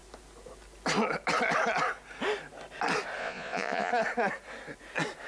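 Two men laughing together in several hearty bursts, starting about a second in.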